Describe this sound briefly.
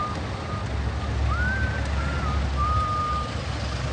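Low steady rumble of slow, stop-and-go rush-hour car traffic, over which a string of short, high whistle-like tones sounds, some rising and others held level.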